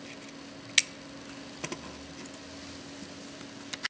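A sharp metallic click about a second in, then a couple of faint ticks, as a crocodile clip is handled and clipped onto a resistor's terminal; a faint steady hum runs underneath.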